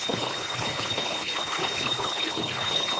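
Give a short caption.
Water gushing steadily from the open end of a hose pipe and splashing onto rocks. A steady high-pitched tone runs over it throughout.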